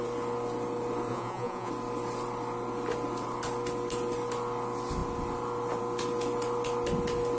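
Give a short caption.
Electric dough sheeter's motor running with a steady hum.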